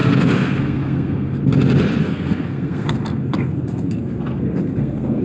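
Bursts of gunfire at the start and again near two seconds in, then scattered sharp cracks about three seconds in, over the steady hum and hiss of an old film soundtrack.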